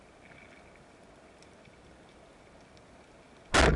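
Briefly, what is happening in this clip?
Band-powered speargun firing underwater.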